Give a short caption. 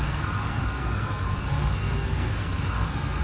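Electric hair clipper running steadily as it cuts short hair on the back and sides of the head for a fade.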